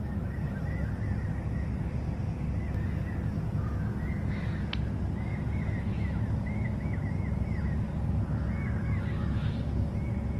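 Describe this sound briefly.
Outdoor birdsong: many small birds chirping in short repeated notes, over a steady low rumble.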